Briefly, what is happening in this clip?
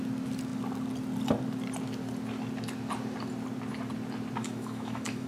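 A person chewing a bite of crispy, sauce-coated fried chicken tender.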